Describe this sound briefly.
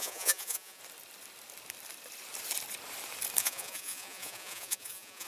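Small campfire of dry sticks and twigs crackling with scattered sharp pops as it catches, with sticks being laid on it.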